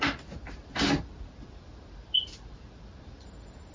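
Two short clicks as the Lear Siegler ADM-31 terminal is plugged into the mains. About three and a half seconds in, a steady high-pitched whine starts from the powered-up terminal: the horrible noise that comes with static on its CRT, a sign of the high voltage coming up.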